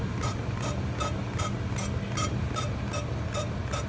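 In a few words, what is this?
stove igniter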